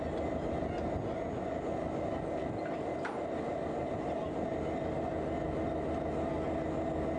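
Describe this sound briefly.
Queensland Rail 2900 class diesel-electric locomotive running, a steady engine drone with rail and wheel noise and a few faint clicks.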